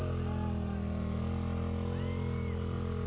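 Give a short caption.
Side-by-side UTV engine running loud and under load as the machine climbs a steep slickrock slope.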